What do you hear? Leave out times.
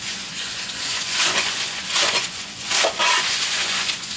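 Pig fodder greens being chopped by hand.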